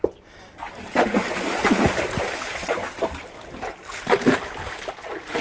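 A yearling horse splashing about in the shallow water of a splash pool, irregular splashes beginning about half a second in after a couple of sharp clicks.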